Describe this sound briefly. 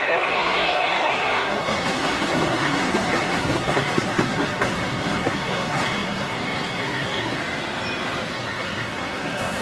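Norfolk Southern diesel locomotives hauling a double-stack container train grow steadily louder as they approach and pass.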